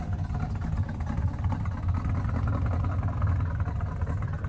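Chevrolet C10 stepside pickup's engine running with a steady low exhaust rumble as the truck drives slowly past.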